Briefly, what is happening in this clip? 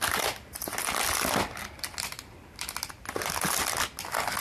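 Clear plastic wrapping crinkling and rustling in irregular bursts as sealed packs of bangles are handled and lifted out of a cardboard box.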